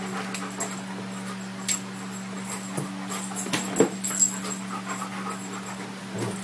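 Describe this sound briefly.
Two German shepherd dogs play-fighting: panting and scuffling, with many short sharp clicks and knocks, over a steady low hum.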